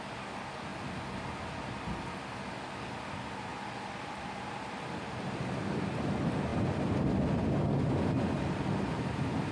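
Rolling thunder that builds about halfway through, peaks and slowly fades, over a steady hiss of heavy rain.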